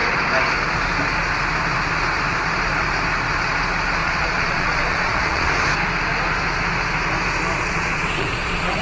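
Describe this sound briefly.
Steady, even noise of road traffic and running vehicle engines.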